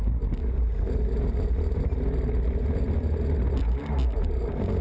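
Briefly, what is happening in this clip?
Kawasaki Jet Ski engine running at speed.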